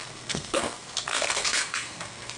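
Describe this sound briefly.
A dog chewing a plastic water bottle: irregular crackling and crunching of the plastic under her teeth.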